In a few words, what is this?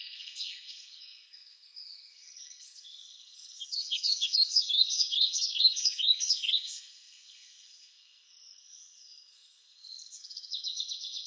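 songbird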